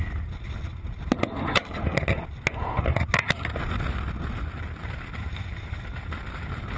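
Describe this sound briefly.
Wind buffeting the microphone of a body-worn camera, a heavy steady rumble, with irregular scraping, rustling and knocks as hands handle a sheep tangled in a wire fence.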